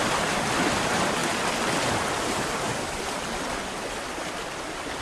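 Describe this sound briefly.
Ocean surf.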